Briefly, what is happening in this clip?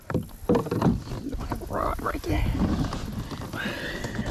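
Knocks and scrapes from a plastic fishing kayak and its gear being handled in shallow water, over a low rumble.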